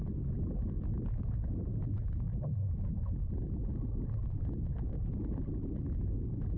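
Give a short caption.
Strong wind buffeting the microphone in a rain squall on open water, a steady low rumble, with many small ticks of rain and paddle spray striking the camera.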